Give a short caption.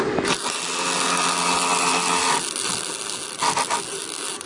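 Millermatic 140 Auto-Set MIG welder arc crackling and hissing as an iron bar is welded to a wrought-iron railing base. It comes in several stretches, each starting and stopping suddenly.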